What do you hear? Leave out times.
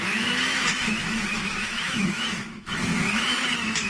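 Countertop blender puréeing boiled tomatoes and peppers. A few knocks as the jar is set on the base.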